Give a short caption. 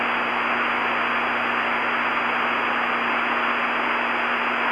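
Steady hiss of an open audio channel with a constant low hum and a faint high whine.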